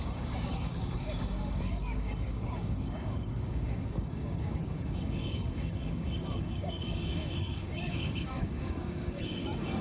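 Steady low rumble of outdoor street noise, with passing road traffic and scattered voices of people talking in the background.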